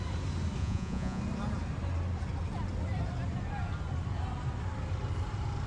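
Street traffic, motorcycles and other vehicles passing with a steady low engine rumble, and a crowd's voices faintly behind it.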